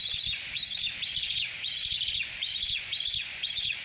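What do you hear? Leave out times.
Bald eaglet food-begging at the nest.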